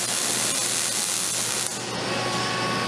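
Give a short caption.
Fanuc ARC Mate 120iL six-axis servo-driven welding robot.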